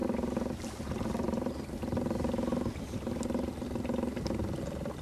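Boat's outboard motor running steadily with a low, even drone, the level dipping slightly a few times.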